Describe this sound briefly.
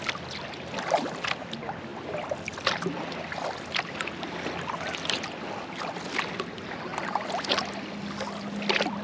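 Kayak paddle strokes, with irregular splashes and water dripping off the blades.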